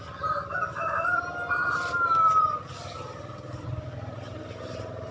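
A rooster crowing: one long call starting about half a second in and lasting a little over two seconds, its pitch rising slightly and then holding.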